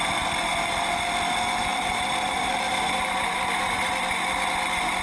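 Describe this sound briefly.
Sportbike engine and exhaust running at a steady high speed while riding.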